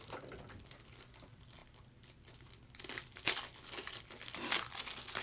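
Plastic crinkling and crackling as sports cards and their packaging are handled at a desk: faint at first, then louder with a few sharp crackles from about two and a half seconds in.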